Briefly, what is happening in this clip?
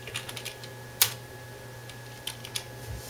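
Typing on a computer keyboard: irregular runs of key clicks, over a faint steady hum.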